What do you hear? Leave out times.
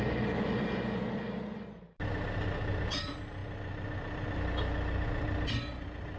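Compact tractor engine running as the tractor moves up to a set of pallet forks.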